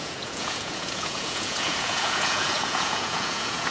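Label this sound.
pouring water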